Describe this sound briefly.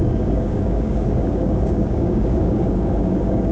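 Siemens Desiro ML electric multiple unit running along the line, a steady low rumble of the train under way.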